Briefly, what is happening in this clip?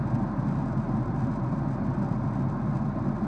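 Steady low drone inside a jet airliner's cabin at cruise: engine and airflow noise, even throughout with no changes.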